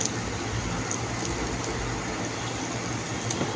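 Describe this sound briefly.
Steady hum and hiss of an electric fan running, with a few faint clicks from chicken being picked apart and chewed by hand.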